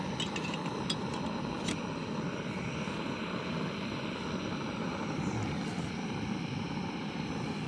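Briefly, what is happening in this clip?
Jobsworth X3 gas stove burner running with a steady roaring hiss under a pot of water.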